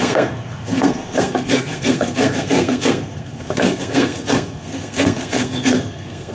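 A fresh corn cob being grated on a metal hand grater: repeated rasping strokes, about two a second, as the kernels are scraped off.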